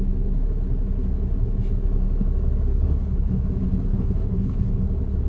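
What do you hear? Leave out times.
Caterpillar C13 ACERT diesel engine of a 2009 NABI 416.15 transit bus, heard from inside at the back of the bus: a steady low drone.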